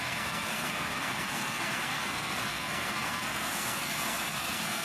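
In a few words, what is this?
combine harvester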